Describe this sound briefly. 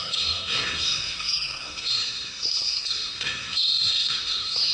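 Basketball players' sneakers squeaking on a hardwood gym floor in many short high chirps, with a basketball dribbled and thudding on the court.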